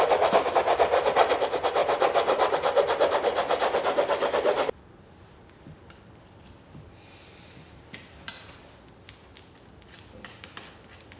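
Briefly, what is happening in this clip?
Hand work on a painting in the studio: a few short scraping strokes.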